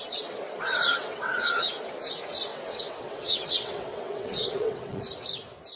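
Small birds chirping: a string of short, high chirps, about two a second and often in pairs, with two lower whistled notes about a second in, over a steady faint background noise.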